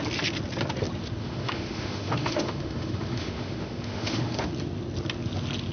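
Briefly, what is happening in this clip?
A wet nylon gill net being hauled by hand over the gunwale of a wooden boat: irregular drips, small splashes and knocks of net against the hull, over a steady low hum.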